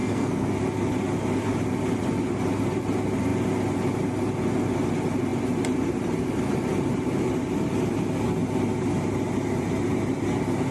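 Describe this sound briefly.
Cabin noise of a high-wing turboprop airliner on its approach to land: the propellers and engines make a loud, unbroken drone with a constant low hum underneath.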